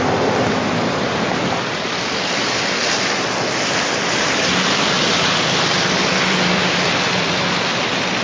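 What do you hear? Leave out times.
Traffic and a snowplowing wheel loader on a slushy street.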